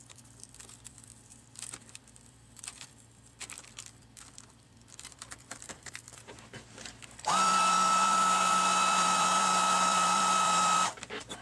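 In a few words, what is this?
heat gun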